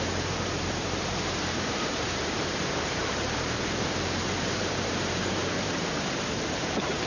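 A stream in flood running fast, heard as a steady, loud rush of water.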